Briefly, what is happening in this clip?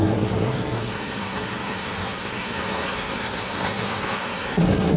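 Thunder rumbling over steady rain.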